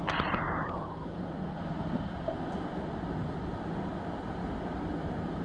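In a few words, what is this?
water slide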